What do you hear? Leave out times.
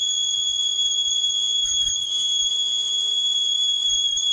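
Lathe cutting tool squealing as it faces a spinning metal disc.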